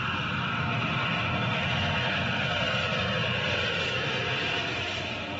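Jet airliner engine noise from a film soundtrack played through theatre speakers: a steady rush that cuts in suddenly and eases slightly toward the end as the four-engine jet passes low over the runway.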